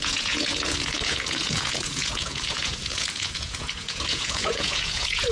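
A stream of water from a garden hose splashing and spattering onto the dirt floor of a chicken run, a steady pattering hiss as the ground is wetted down.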